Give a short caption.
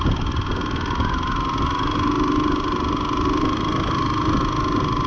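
250 cc single-cylinder dual-sport motorcycle engine running at a steady low speed, its note holding almost level, over a low rumble of wind and road noise on the microphone.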